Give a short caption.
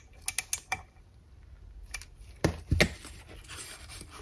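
Click-type torque wrench working the bolts of a supercharger's aluminium housing: faint scattered ratchet clicks and small bunches of clicks as bolts are tightened to 9 Nm, with soft handling noise between them.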